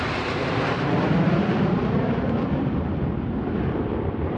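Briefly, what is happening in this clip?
Four F-16 Fighting Falcon jets flying over in formation: a whine falls in pitch as the roar swells to its loudest with the jets overhead.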